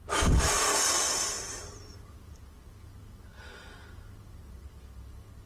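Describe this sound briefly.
A woman blowing one long, hard breath close to the microphone, as if blowing out birthday candles.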